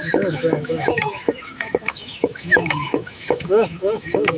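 Hand pump of a small bottle pressure sprayer being worked, a click at each stroke, about two and a half a second, building pressure in the bottle for spraying. A steady high insect trill runs behind it.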